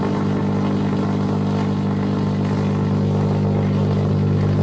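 GU-39B vacuum tube Tesla coil running, throwing branching sparks into the air with a steady, loud, low buzz.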